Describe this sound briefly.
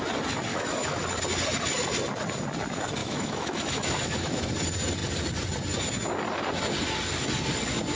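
Motor yacht under way at speed: steady engine drone beneath a loud rush of spray and water along the hull, with wind.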